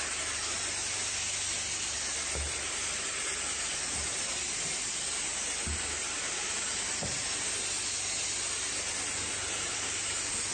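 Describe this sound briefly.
Carpet-cleaning extraction wand spraying and vacuuming.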